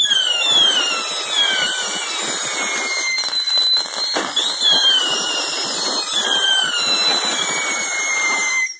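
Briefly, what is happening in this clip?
Whistling bottle rockets going off in a fire pit: many overlapping whistles falling in pitch, with pops and crackling. They come in three bursts.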